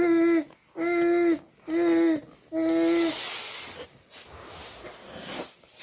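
A baby vocalising in short, steady-pitched calls, four in a row, each about half a second long, followed by softer, breathy noise.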